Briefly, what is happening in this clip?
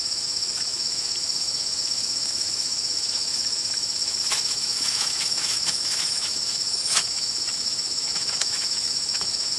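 Steady high-pitched chorus of insects, two constant shrill bands.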